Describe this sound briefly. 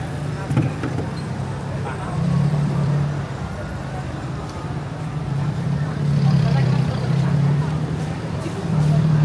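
Busy city street ambience: motor traffic running past and the chatter of a crowd of pedestrians, steady throughout.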